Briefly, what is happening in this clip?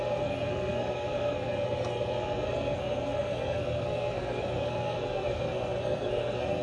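A steady, unchanging noisy drone with a faint hum in it, at the same level throughout.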